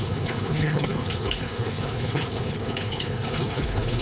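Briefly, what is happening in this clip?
Ginger slices sizzling in a little hot oil in a saucepan, stirred with a utensil that clicks against the pan now and then, over the steady rush of a kitchen exhaust fan.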